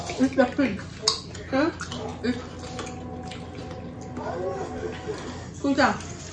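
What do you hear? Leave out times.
People eating roast pig by hand at a table: chewing and lip-smacking, with short mouth noises and a few sharp clicks of dishes or a drink can on the table, over a steady low hum.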